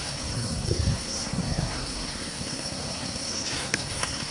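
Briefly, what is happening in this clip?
Insects chirring in a steady, high-pitched chorus, with a few soft low thumps.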